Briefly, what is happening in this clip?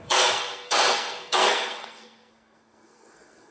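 Hammer blows on the steel chassis rail of a Toyota BJ40 Land Cruiser.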